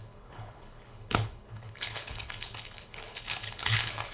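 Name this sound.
foil wrapper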